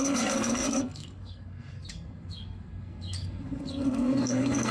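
The semaphore dwarf signal's 110-volt DC motor drives its pinion and large gear with a steady whining hum. It stops about a second in and starts running again near the end. Short falling bird chirps repeat in between.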